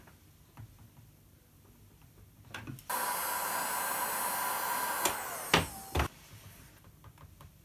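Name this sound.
heat gun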